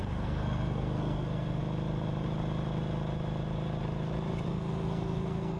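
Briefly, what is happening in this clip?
Harley-Davidson Night Rod Special's liquid-cooled V-twin engine and exhaust running under way, heard close up from the rear footpeg.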